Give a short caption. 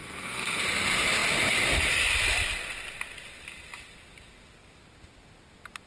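A 695-foot structural steel LORAN-C tower mast toppling after its explosive cut.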